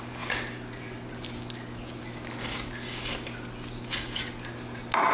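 Fillet knife cutting along a whole peacock bass on a wooden cutting board: a few short, scratchy strokes as the blade works through the skin and flesh, then a louder, sharper knock near the end.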